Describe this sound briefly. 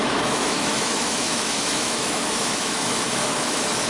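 Walther Trowal vibratory finishing machine running.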